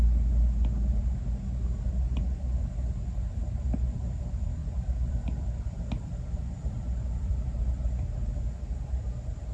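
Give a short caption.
Low steady background rumble of room noise, with a few faint ticks of a stylus tapping a tablet screen scattered through it.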